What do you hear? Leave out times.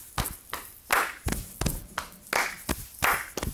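Body percussion.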